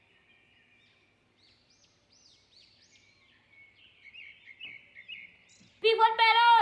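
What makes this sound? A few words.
bird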